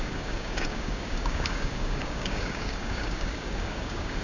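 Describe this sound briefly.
Water lapping against the side of a small boat, with a few short splashes and knocks as a carp is handled at the surface. A steady low rumble runs underneath.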